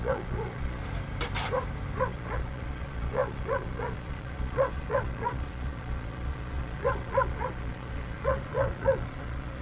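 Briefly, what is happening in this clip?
A dog barking repeatedly in short runs of two to four barks, over a steady low rumble.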